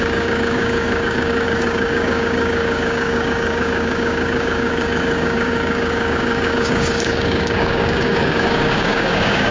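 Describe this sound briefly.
A vehicle engine idling with a steady hum.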